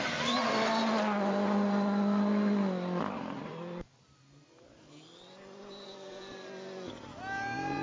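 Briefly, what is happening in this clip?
Rally car engines revving hard as the cars pass on dirt stages, the pitch repeatedly climbing and dropping through gear changes, in a string of short clips with abrupt cuts.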